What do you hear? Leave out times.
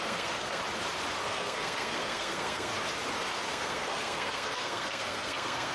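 Hailstones and heavy rain pelting a wet, water-covered street in a dense, steady crackling patter.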